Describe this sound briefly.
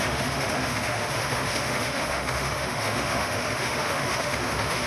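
Kadıoğlu 180ED walnut hulling machine running, a load of green walnuts churning and knocking in its spinning brush-lined drum under water spray.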